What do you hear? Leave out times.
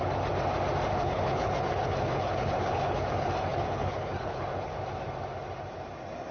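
Dalian-built DF class diesel-electric locomotive running loud and steady as it hauls wagons past, wheels rolling on the rails.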